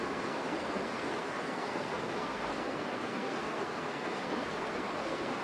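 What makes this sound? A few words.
river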